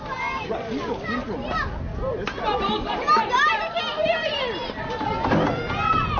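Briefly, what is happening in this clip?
Overlapping shouts and chatter of children and adults at a youth baseball game.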